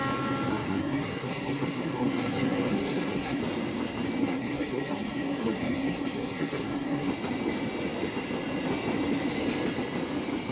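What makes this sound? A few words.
train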